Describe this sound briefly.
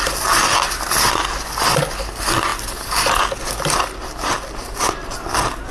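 Crisp, crunchy bites into frosted ice chunks and the chewing of them, one crunch after another in quick succession.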